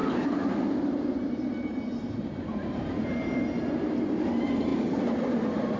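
Steel roller coaster train running along its track overhead, a steady loud rumble.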